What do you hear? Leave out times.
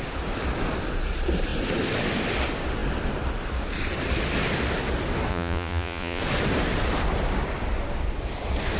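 Small waves washing up on a sandy beach.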